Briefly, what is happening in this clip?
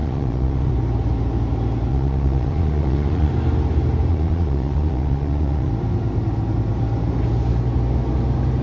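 Heavy cargo truck's engine running steadily, heard from inside the cab on a mountain descent.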